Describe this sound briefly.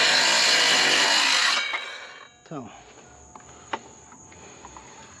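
Ryobi cordless circular saw cutting through a wooden board.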